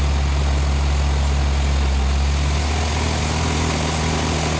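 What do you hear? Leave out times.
Large vertical band sawmill running steadily while sawing a trembesi (rain tree) slab, a loud continuous machine hum with a strong low drone.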